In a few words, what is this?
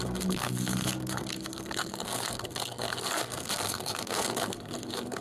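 foil wrapper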